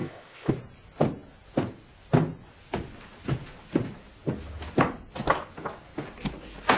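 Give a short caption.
A man's footsteps on an indoor staircase.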